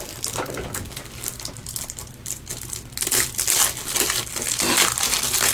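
Plastic crinkling and crackling as sports cards and their packaging are handled at a desk: faint at first, then louder with a few sharp crackles from about three seconds in.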